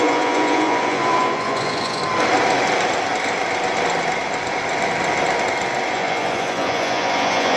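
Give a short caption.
Small electric grain mill running steadily, grinding dry feed fed into its hopper into bait powder.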